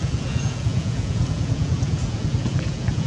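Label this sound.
traffic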